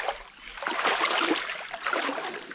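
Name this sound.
water splashing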